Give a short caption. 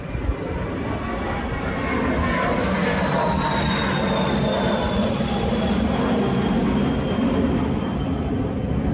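Airplane passing overhead.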